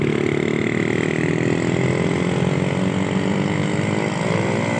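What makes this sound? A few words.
motorcycle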